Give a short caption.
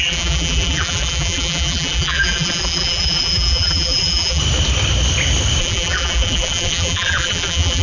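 Tropical forest ambience: a steady high insect drone with birds chirping now and then.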